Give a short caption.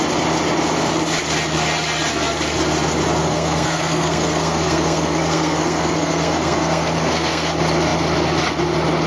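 Electric belt-driven hammer mill grinder running steadily, a constant low hum under a rough grinding noise as it shreds dry crop stalks fed into its hopper, with scattered crackles from the stalks breaking up.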